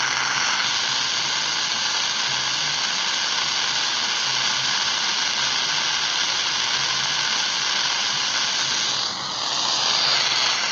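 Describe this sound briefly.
Shortwave receiver hiss: steady static from the radio tuned to the 20-metre amateur band with no station talking.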